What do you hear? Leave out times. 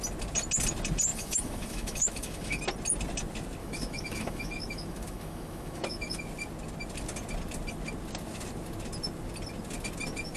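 Lexus GX460 driving over rutted beach sand, heard from inside the cabin: a steady low rumble from engine and tyres, with frequent small rattles, clicks and squeaks from the body and interior as it rides over the bumps.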